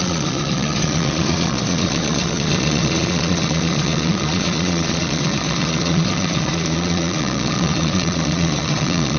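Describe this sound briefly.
Desktop FDM 3D printer running a print: its stepper motors drive the print head and bed in a steady mechanical drone.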